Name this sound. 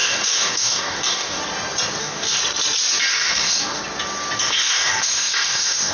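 hammer on metal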